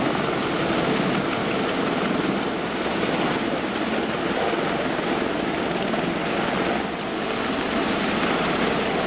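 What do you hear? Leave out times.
A formation of military helicopters, two AgustaWestland Merlin Mk3s and two Wildcat AH1s, flying past: a steady drone of rotors and turbine engines over a low, rhythmic pulsing of the blades.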